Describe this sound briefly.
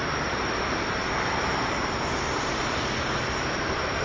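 Boeing 777-300ER's GE90-115B turbofan engines running at low power as the jet rolls slowly on the runway: a steady rushing noise with a thin, steady high whine on top.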